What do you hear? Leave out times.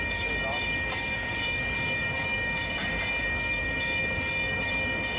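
Level-crossing warning bell ringing steadily over the low rumble of a CN diesel locomotive moving across the crossing at switching speed.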